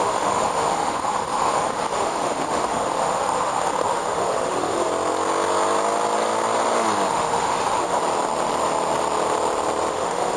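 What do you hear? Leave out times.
Motorcycle engine running under way uphill, with rushing wind noise over the mirror-mounted camera.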